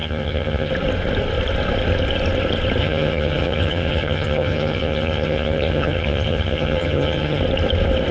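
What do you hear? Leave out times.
Stream water rushing and gurgling as picked up by a submerged camera.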